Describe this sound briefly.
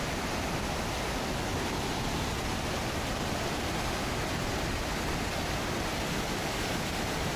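River water rushing through the open gates of a weir and churning over the rapids below, a steady, unbroken roar of white water.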